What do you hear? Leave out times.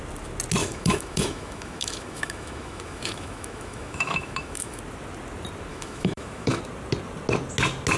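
Walnuts in their shells being cracked with hard hand-struck blows: sharp knocks in short runs of a few strikes, with pauses between runs.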